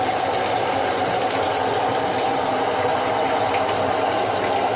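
Rotary drum chicken plucker running: a steady churning whir from the spinning rubber-fingered plate, with wet splashing as a scalded chicken is held against the fingers.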